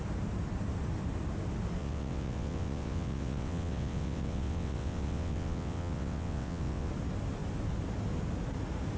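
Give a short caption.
Fast-flowing trout stream rushing over rocks and riffles: a steady, unbroken wash of moving water.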